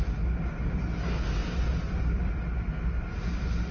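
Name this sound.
breathing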